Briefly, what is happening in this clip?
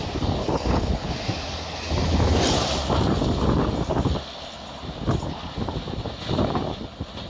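Coaches of a speeding express train passing close by, wheels clattering rapidly over the rail joints.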